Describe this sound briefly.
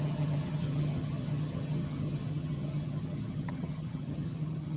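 A steady low engine hum, like a vehicle running, slowly fading away, with a few faint clicks.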